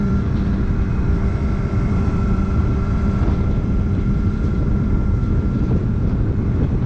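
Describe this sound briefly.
Kawasaki Ninja ZX-6R's inline-four engine running at a steady, nearly constant speed while riding, with the rush of wind noise underneath.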